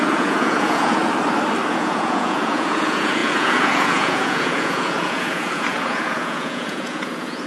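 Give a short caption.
Road traffic going by.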